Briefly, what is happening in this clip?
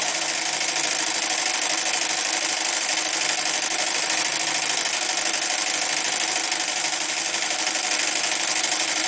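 Singer 316G sewing machine running continuously at speed, motor and needle mechanism going steadily as it sews decorative stitches. The level dips slightly a few times.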